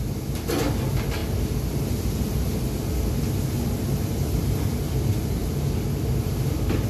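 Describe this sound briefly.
Steady low rumble of a commercial kitchen's extractor hood and lit gas burners, with scattered knocks and clinks of a pan and utensils on the range.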